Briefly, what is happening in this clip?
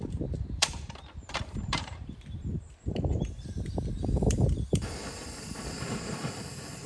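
Wooden sticks clattering into a dirt pit, several sharp knocks.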